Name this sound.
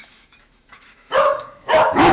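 dog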